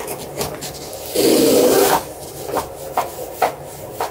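A rolled diamond painting canvas rubbing and sliding as it is pushed into its box, one longer scrape about one and a half seconds in, followed by a few light taps.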